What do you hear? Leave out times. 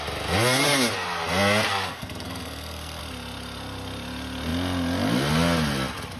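Dirt bike engine blipped in repeated short revs, each rising and falling, between stretches of idle, as the bike climbs a rocky, wet creek bed under load.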